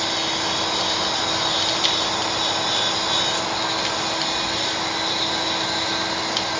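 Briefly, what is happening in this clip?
Small electric hoist motor of a model lift bridge running with a steady hum, with faint clicks and rubbing from the cables and sheaves.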